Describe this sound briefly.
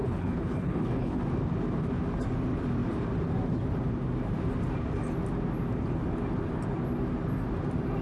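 Steady road and engine noise of a car driving on a city road, heard from inside the cabin.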